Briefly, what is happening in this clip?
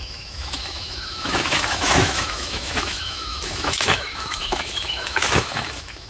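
Dry roots and leaves rustling as a clump of freshly dug roots is shaken and handled on a forest floor.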